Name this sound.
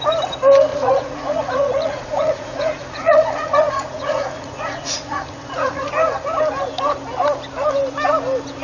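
beagle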